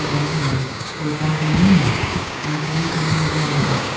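Small waves washing onto a beach, with steady wind noise, under a low, muffled, voice-like hum that holds and bends in pitch.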